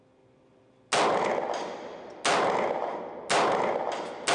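Caracal CMP9 9mm submachine gun with the 5.5-inch barrel fired in semi-auto: four single shots roughly a second apart, the first about a second in. Each shot rings out with a long echo off the indoor range's walls.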